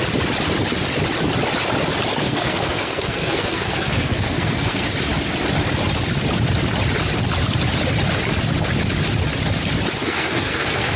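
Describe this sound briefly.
Wind buffeting the microphone over small sea waves washing against a rock breakwater, a steady rushing noise.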